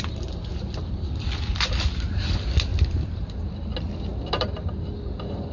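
Several sharp metallic clicks and snaps, irregularly spaced, from the wire of a suet-cage bird feeder being handled and cut with clippers, over a low steady rumble.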